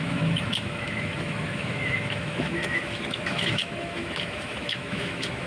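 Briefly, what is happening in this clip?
Close-up eating sounds: chewing and lip smacks heard as many short, sharp clicks.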